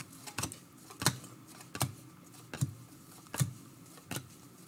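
Trading cards being flipped through one at a time, each card sliding off the stack with a faint soft click or swish, about every three quarters of a second.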